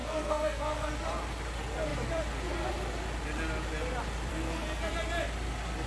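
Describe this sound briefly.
Indistinct voices talking over the steady low rumble of idling vehicle engines.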